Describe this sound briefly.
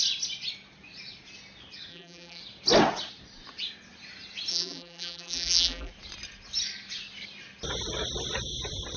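Birds chirping.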